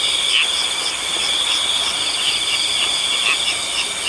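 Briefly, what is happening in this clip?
Night chorus of crickets trilling steadily.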